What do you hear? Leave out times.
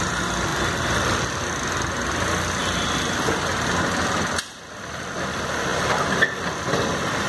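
Diesel engine of an Escorts backhoe loader running steadily while its front bucket works a pile of brick rubble.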